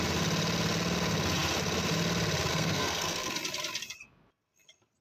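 Sewing machine stitching a seam through cotton fabric, running steadily, then slowing and stopping about four seconds in.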